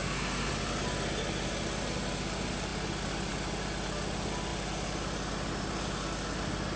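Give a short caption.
John Deere X320 lawn tractor engine running at a steady idle.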